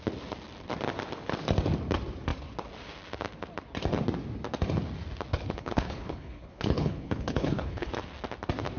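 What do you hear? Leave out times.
Fireworks display in full barrage: a dense, unbroken run of bangs from shells and mortars, with crackling between them.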